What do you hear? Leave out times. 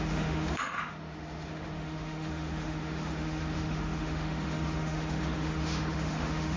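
Spicy sardine curry simmering in a pan on a gas stove, a steady liquid hiss.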